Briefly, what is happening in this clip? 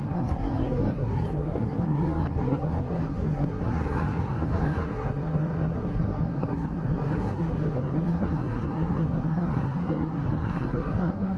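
Tram running along its rails, heard from inside the car: a steady, loud low rumble of wheels and running gear.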